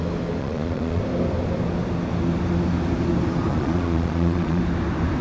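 A motor running at a steady speed: an even, low hum that does not change.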